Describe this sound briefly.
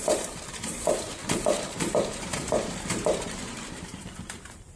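A plastic spin mop is being spun dry in its bucket's spinner basket.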